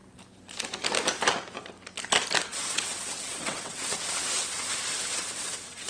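Thin black plastic bag crinkling and rustling as hands rummage through it: a few sharp crackles about a second in, then continuous rustling.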